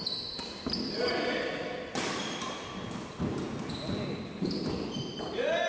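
Badminton doubles rally on a wooden indoor court: sharp racket strikes on the shuttlecock, short high shoe squeaks on the floor, and players' voices, with a loud shout near the end.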